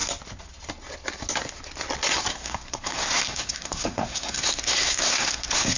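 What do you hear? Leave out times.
A cardboard blind box being torn open and a crinkly wrapper from inside it being handled and torn. There are scattered sharp snaps.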